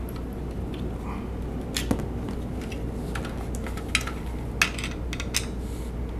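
Scattered small metal clicks and clinks of a screwdriver working screws out of the steel mounting bracket around a 3.5-inch hard drive, and of the drive and bracket being handled. The sharpest clicks come in the second half.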